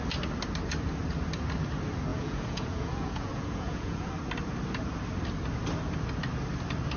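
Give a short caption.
Open-end spanner working a motorcycle's swingarm chain-adjuster bolt and nut, giving sharp metal clicks.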